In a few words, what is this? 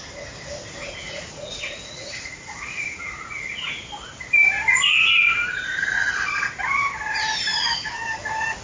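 rooster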